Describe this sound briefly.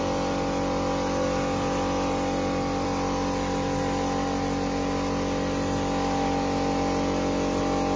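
Hand-held air spray gun hissing steadily while it sprays a finish, over the constant hum of the machine that feeds it, likely an air compressor.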